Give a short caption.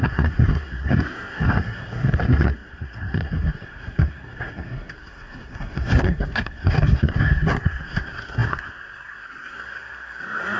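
Enduro dirt bike engine revving up and down again and again as it is worked up a steep, rutted climb.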